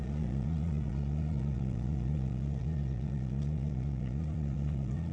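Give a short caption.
Riding rice transplanter's small engine running steadily as it drives through a flooded paddy, a constant low hum.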